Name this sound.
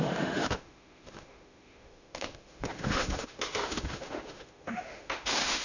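packaging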